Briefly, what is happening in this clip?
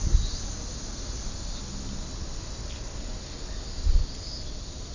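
Cicadas droning steadily in the park trees, a continuous high hiss.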